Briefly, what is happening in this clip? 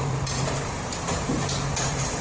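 Kitchenware being handled at a counter: a scattering of light clinks and knocks of lids, pots and utensils.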